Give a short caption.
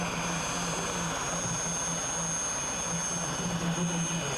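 Puma-type military helicopter in flight, its turbines giving a steady high whine over the rapid beat of the rotor.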